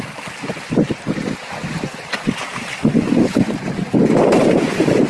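Tarpon splashing and thrashing at the water's surface as they snatch fish scraps, a run of irregular slaps and splashes with a louder burst of splashing about three and a half seconds in.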